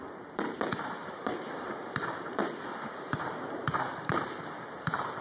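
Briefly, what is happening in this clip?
Aerial fireworks going off in rapid succession.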